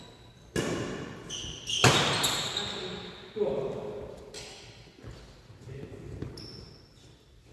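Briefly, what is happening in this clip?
Doubles badminton rallies in a large sports hall: rackets striking the shuttlecock in sharp, echoing cracks, with shoes squeaking and stepping on the wooden floor. The hits come in irregular runs.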